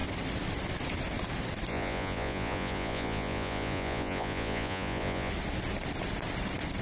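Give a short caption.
Wood and twigs snapping and cracking now and then, a few sharp cracks standing out, over a steady outdoor hiss.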